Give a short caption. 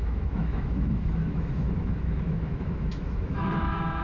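Running noise of a Keisei 3050-series electric train heard from inside the front car as it rolls steadily along.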